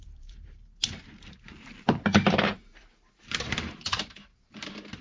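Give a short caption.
Hands handling a tangle of loose electrical wire and a small plastic connector.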